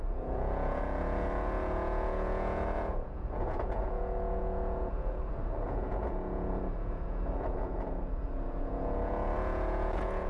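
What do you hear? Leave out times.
Exhaust of a 2014 Mercedes C63 AMG's 6.2-litre V8, with the secondary cats and resonators deleted (straight-piped), recorded from inside the trunk while cruising at highway speed. It is a loud, continuous drone whose pitch rises slowly several times as the car pulls, with harsher stretches in between.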